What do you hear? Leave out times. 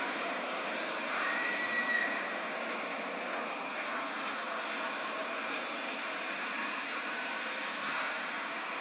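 Steady hiss, strongest in the high range and even in level throughout, with no speech over it.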